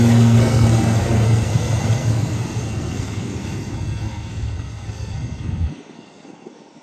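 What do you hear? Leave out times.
ATR 72-500 turboprop airliner with its Pratt & Whitney PW127 engines running on the runway: a steady propeller and engine drone. It grows louder as the plane comes close.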